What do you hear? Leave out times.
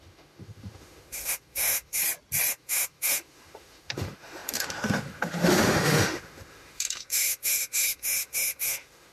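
Aerosol spray-paint can sprayed in runs of short, quick puffs, five or six at a time.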